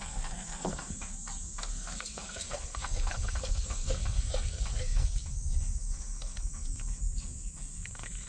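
Rice being washed by hand in water in a rice cooker's inner pot: water sloshing and grains rustling and clicking against the pot, with the rinse water poured off near the end.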